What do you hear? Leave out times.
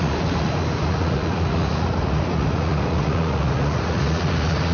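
Jet engines of a taxiing Airbus A320 running at low taxi power: a steady hum with a low drone.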